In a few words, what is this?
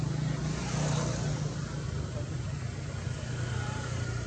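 vehicle engine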